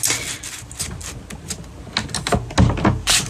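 Paper being slid and positioned on a plastic paper trimmer: faint rustling with a few light clicks and taps, the sharpest about two and a half seconds in.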